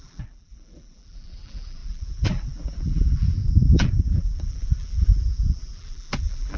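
Three sharp knocks, about two seconds apart, over dense low rumbling, with a steady high drone of insects behind.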